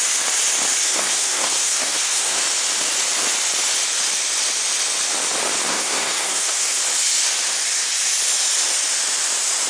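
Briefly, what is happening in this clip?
Compressed-air duster gun blasting with a steady, loud hiss. A plastic hose taped into its nozzle draws baking soda up by the venturi effect and sprays it onto a metal brake caliper bracket to strip the muck off it.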